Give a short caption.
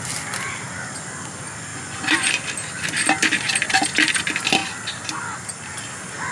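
A knife scraping and clicking against river crab shells as they are cleaned in a woven basket.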